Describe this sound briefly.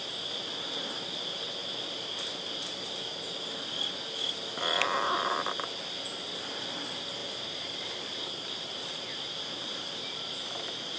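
A steady chorus of insects: a continuous high-pitched drone in two close pitches.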